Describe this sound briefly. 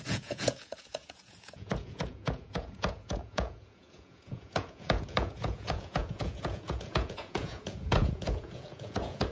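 Cabbage being grated on a stainless steel box grater, rapid rasping strokes.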